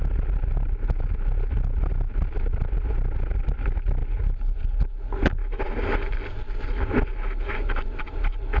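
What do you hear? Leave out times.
Water ski planing across the water, recorded from a camera mounted on the ski: a steady heavy low rumble with hissing surges of spray against the ski.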